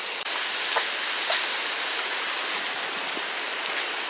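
Steady outdoor background hiss with no voices, and a faint click about a second in.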